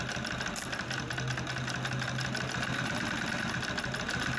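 Consew 289RB-2 post-bed walking-foot lockstitch industrial sewing machine stitching through muslin at a steady run: rapid, even needle strokes over the hum of the motor, growing a little louder toward the end.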